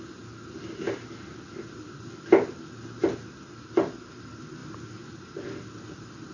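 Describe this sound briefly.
Kitchen knife chopping an onion on a wooden cutting board.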